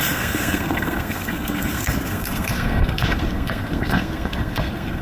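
Kitchen knife slicing green chilies on a chopping block, giving a few separate sharp taps from about two seconds in.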